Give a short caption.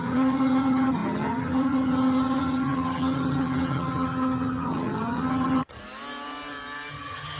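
Snowmobile engine held at high revs at speed.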